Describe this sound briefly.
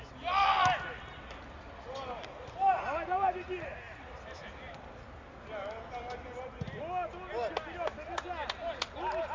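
Football players shouting to each other during play.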